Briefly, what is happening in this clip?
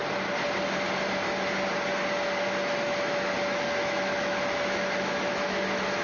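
HDPE pipe extrusion line running: a steady machine drone with a constant noisy hiss and a few held tones, unchanging in level.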